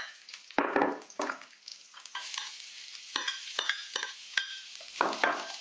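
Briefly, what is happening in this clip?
Lamb chunks and sliced onion sizzling in hot oil in a black metal wok.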